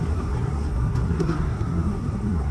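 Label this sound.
room tone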